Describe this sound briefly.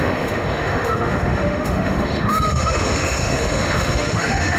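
Outdoor school-ground ambience: distant children's voices carrying across the field, with low rumble from wind on the phone's microphone.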